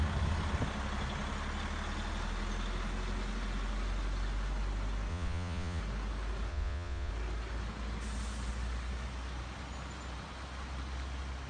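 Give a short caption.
Simulated diesel truck engine sound from an RC model truck, running steadily with a deep rumble.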